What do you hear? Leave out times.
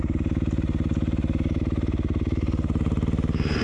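Honda dirt bike engine running at low trail-riding speed with a steady chugging pulse.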